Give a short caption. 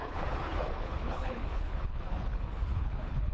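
Street ambience: indistinct voices of people talking close by over traffic noise.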